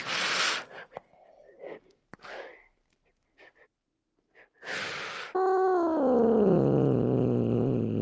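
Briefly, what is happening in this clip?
An animal calling.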